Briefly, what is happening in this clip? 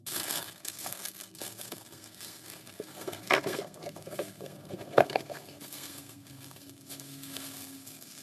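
Tissue paper being handled.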